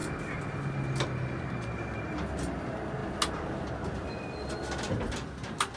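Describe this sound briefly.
Metro train braking to a stop in a tunnel, heard from inside the driver's cab: a steady rumble of wheels and running gear.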